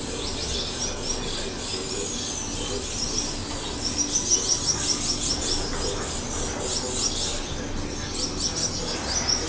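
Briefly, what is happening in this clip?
Small finches chirping.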